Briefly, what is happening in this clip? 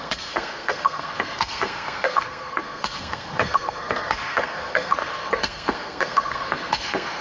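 Table tennis rally: the ping-pong ball clicking off rubber paddles and bouncing on the table in a quick, steady rhythm during shakehand backhand drives, each hit with a short ping.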